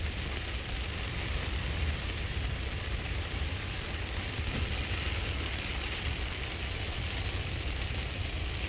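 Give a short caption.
Heavy downpour of rain hitting a moving vehicle's roof and windshield, heard from inside the cabin as a steady hiss over a low engine and road rumble.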